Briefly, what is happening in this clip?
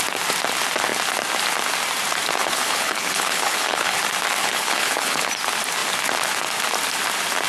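Steady rain falling, a dense patter of drops striking nearby surfaces.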